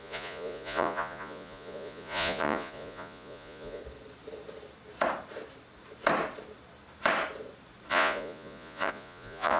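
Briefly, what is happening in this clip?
Kitchen knife chopping peeled carrots on a wooden cutting board.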